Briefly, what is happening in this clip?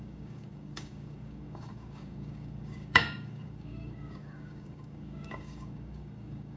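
Frying pan being moved and fried tortilla pieces scraped out of it onto a ceramic plate with a plastic slotted spatula.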